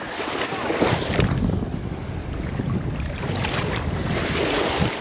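Wind buffeting the microphone, with ocean surf washing on the beach.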